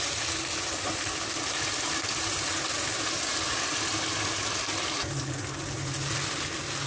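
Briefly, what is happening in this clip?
Onions and meat sizzling in hot oil in a non-stick wok while a wooden spatula stirs them, with a few sharp knocks of the spatula against the pan.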